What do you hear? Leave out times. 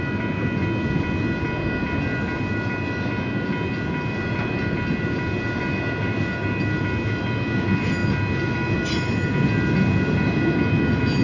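A double-stack container freight train rolling past.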